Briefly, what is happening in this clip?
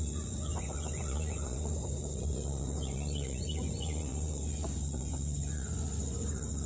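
Outdoor yard ambience: birds chirping here and there over a steady low hum, with a few soft bumps.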